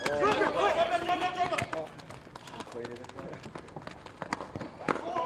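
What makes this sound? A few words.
soccer players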